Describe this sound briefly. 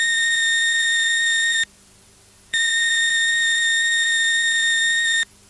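Broadcast close-down tone from a television station's end-of-programme card.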